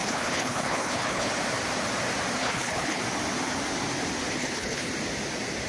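Storm runoff pouring down stone steps after a heavy downpour, a loud, steady rush of water.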